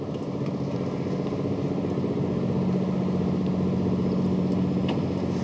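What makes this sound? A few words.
boat engine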